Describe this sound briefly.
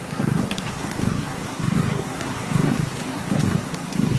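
Maine Coon mother cat purring while nursing her kittens: a low, steady purr that swells and fades with each breath.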